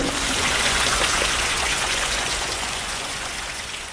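Rain falling, a steady hiss of drops that fades out slowly.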